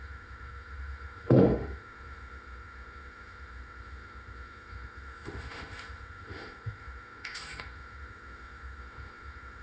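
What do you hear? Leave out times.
Small parts of a Tippmann TiPX paintball pistol being handled and fitted by hand.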